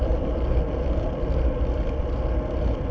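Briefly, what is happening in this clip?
Steady wind rush and road rumble picked up by a Fly6 camera on a road bike riding at speed.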